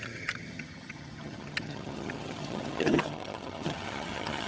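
A rally car's engine running at a steady pitch as it passes on a wet road, then a sudden change to rain falling on a car, with a loud thump about three seconds in and another near four seconds.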